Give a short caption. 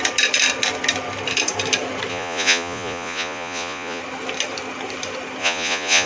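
Dried popcorn kernels poured from a packet into a frying pan, clattering and ticking against the metal.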